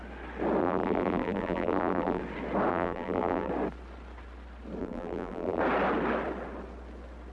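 Thunder in a series of rolling claps, each a second or two long, over the steady low hum of an old film soundtrack.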